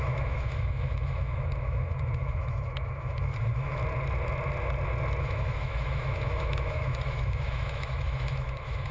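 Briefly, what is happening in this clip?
A chase vehicle driving at speed: a steady, dense low rumble of tyres, engine and wind.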